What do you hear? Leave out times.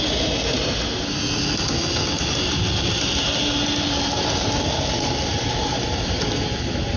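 Model of a JR West DE15-2500 diesel locomotive with Russell snow plow running on layout track: a faint whir from its small electric motor.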